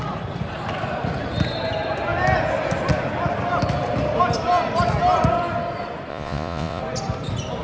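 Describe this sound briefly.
Indoor volleyball game in a large echoing hall: players shouting and calling to each other, the volleyball being hit and bouncing on the court with sharp knocks, and brief high squeaks of shoes on the court floor.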